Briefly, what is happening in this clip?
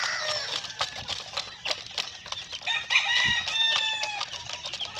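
Laying hens clucking in short calls, with quick irregular tapping of their beaks pecking feed from plastic feeders.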